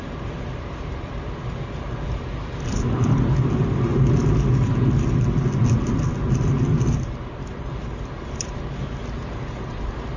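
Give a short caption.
Road and engine noise inside a moving car's cabin.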